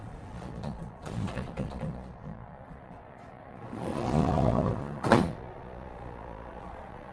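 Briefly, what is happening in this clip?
A window being opened.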